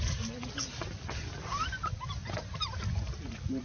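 Short, squeaky calls from a baby macaque, bending up and down in pitch, about two seconds in and again near the end, over a steady low rumble. A few sharp clicks and a quick run of tiny high chirps break in near the middle.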